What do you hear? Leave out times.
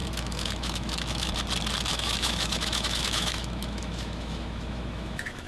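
Pot of Jjawang instant noodles boiling.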